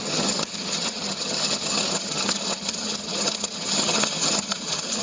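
A steady crackling hiss with a faint low hum under it, starting suddenly.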